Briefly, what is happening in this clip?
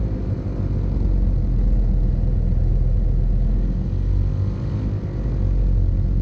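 Belite ultralight's Hirth F23 50 hp two-stroke twin engine driving its Warp Drive propeller, with a steady drone whose pitch rises and falls several times with power changes.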